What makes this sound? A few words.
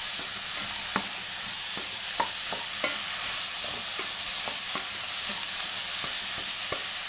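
frying food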